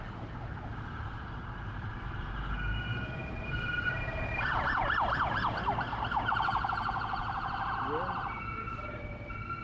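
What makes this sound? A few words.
police siren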